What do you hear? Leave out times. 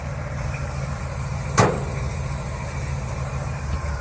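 A 1953 Chevy pickup's small-block 350 V8 idling steadily.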